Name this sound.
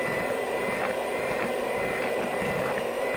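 hand mixer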